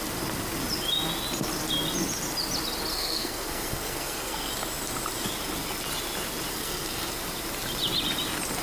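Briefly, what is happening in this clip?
A flying insect buzzing close by over a steady high thin whine, with short bird chirps a few times.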